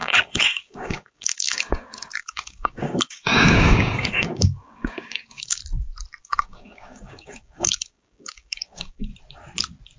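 Close, wet ASMR mouth sounds made directly on a binaural microphone's ear ('ear eating'): scattered lip smacks and clicks, with a longer, denser stretch of mouth noise about three and a half seconds in.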